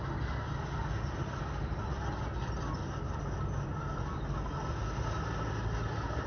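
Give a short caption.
Caterpillar 320B hydraulic excavator working, its diesel engine running steadily with a low drone as it digs.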